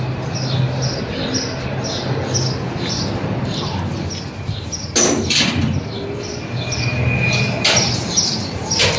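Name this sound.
bird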